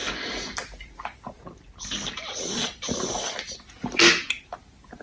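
Sipping through an Air Up scent-pod bottle's mouthpiece: three noisy sucking breaths of air and water, each about a second long. About four seconds in there is a short sharp smack at the mouth.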